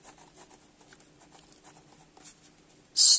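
Pen writing on squared notebook paper: faint, scratchy strokes as words are written out by hand.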